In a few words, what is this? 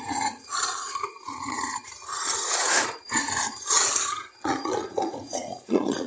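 leopard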